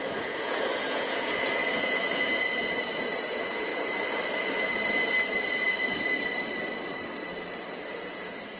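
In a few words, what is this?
train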